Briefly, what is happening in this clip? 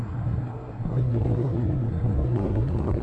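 Loud, steady low rumble of wind buffeting an outdoor camera microphone.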